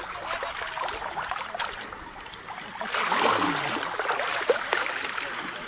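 Water trickling and splashing around a wooden punt as it is poled along a canal, a steady busy wash of small splashes and drips, louder in the second half.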